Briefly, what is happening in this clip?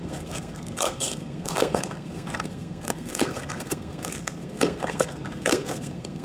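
Left-cut aviation snips cutting through a vacuum bag in which the epoxy resin has hardened, trimming around a fiberglass frisbee.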